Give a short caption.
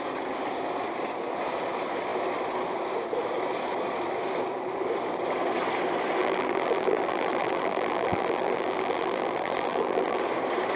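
Automatic bank check-sorting machine running, a steady mechanical clatter and rush as checks feed through and drop into its pockets.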